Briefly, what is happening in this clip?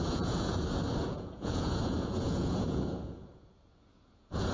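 Hot-air balloon propane burner firing in repeated blasts.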